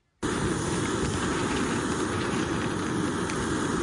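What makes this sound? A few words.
camp stove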